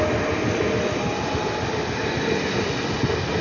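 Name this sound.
electric train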